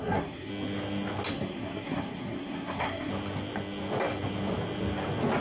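LG front-loading washing machines running a wash cycle, drums turning with wet laundry: a steady motor hum that starts about half a second in, with light clicks and knocks every second or so.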